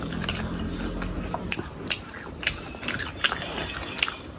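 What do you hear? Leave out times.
A person biting and chewing food close to the microphone: many wet, irregular mouth clicks and crunches, with one louder, longer crunchy stretch late on.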